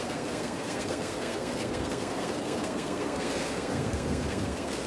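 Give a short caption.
Steady heavy rain, a dense even hiss with no break.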